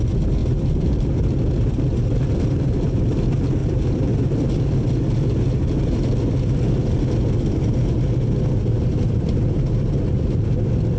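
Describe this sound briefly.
Jet airliner cabin noise on landing.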